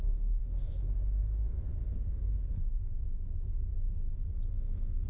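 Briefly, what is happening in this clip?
Steady low rumble of a car driving slowly, heard from inside the cabin: engine and tyre noise.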